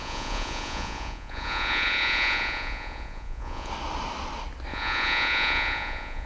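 A woman's slow, steady breathing while holding a deep yoga twist: four long, soft breaths in and out, the louder ones peaking about one and a half and five seconds in.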